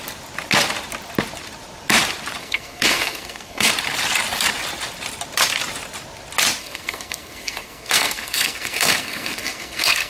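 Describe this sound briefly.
Machete chopping into branches and saplings.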